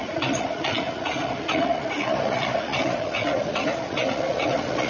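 Water-powered stone mill grinding grain: the runner millstone turning with a steady rumbling hum, and the wooden feed shoe under the hopper knocking in a regular beat of about two clacks a second as it shakes grain into the stone.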